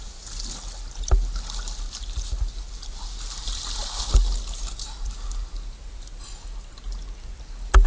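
Water lapping and trickling in shallow lake water, swelling in the middle, over a low rumble, with a few dull thumps.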